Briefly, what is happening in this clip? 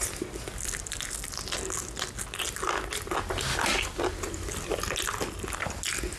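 Close-miked biting and chewing of KFC fried chicken, with many short, sharp crunches and crackles of the crispy breading.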